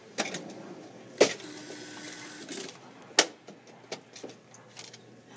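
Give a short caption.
Cash register at a checkout: a few sharp clacks.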